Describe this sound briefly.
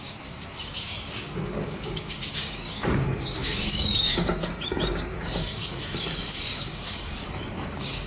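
Black siskin twittering in quick, high chirps and short trills throughout.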